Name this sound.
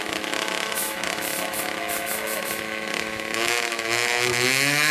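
drag racing engine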